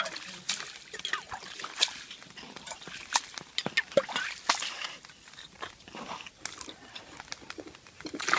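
Irregular crunching and clicking of broken lake ice as chunks are scooped out of a hole in the ice by hand and with a mug; the hole has clogged with ice.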